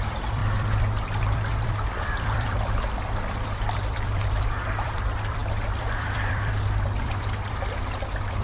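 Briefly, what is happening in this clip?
Shallow rocky river flowing and trickling steadily, with a constant low rumble underneath.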